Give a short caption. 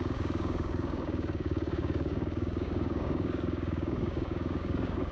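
Off-road dirt bike engine running hard under throttle.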